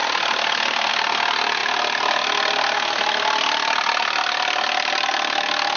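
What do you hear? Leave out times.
OX-8000 8-inch PTO-driven wood chipper running with its power-feed rollers pulling long branches in and the knives chipping them steadily.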